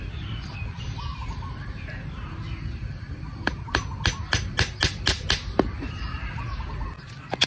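Small metal hammer striking the shell of a coconut: about eight sharp knocks at roughly four a second around the middle, then a quick run of lighter taps near the end.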